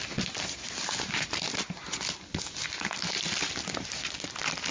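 Outer store packaging being torn and pulled open by hand: an irregular run of crinkling, tearing and scraping with sharp clicks.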